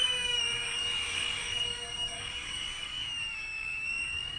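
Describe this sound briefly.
Electric ducted fans of a flying thrust-vectoring drone, giving a steady high-pitched whine.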